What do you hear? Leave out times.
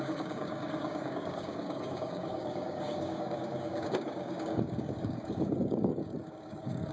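An engine or motor running steadily.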